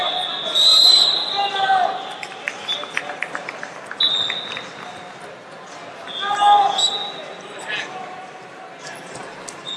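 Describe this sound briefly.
Wrestling hall din.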